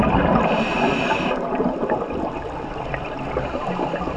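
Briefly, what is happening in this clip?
Scuba diver breathing through a regulator underwater: a muffled, steady rush of water noise.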